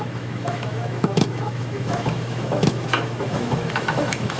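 Stainless-steel kitchen pans and utensils clattering, with several sharp metal knocks, over a steady low hum.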